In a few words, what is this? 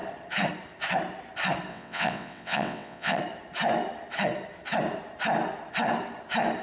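breathing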